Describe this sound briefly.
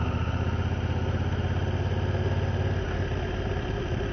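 Honda Africa Twin's parallel-twin engine running under way.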